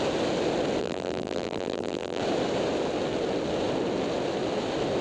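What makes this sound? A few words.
wind noise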